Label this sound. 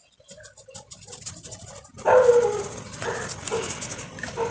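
animal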